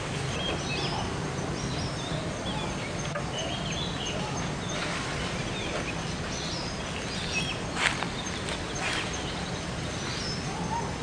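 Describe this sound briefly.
Outdoor ambience.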